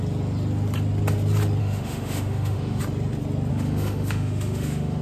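A steady low machine hum, with a few light taps and rustles as a sheet of vinyl wrap is pressed down onto a foam block.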